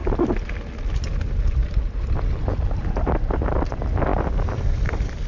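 Wind buffeting the microphone while a Specialized Rockhopper Comp 29 mountain bike rides fast over a dirt trail: a steady low rumble with frequent rattles and clicks from the bike jolting over rough ground.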